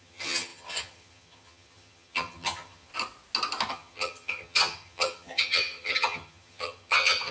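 Open-end wrench clicking and clinking on the nut and steel strap clamp as the clamp nut is tightened in short turns: a couple of taps about half a second in, then a run of irregular metal clicks, several a second, from about two and a half seconds in.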